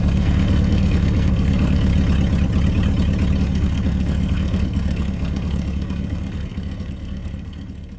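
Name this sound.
engine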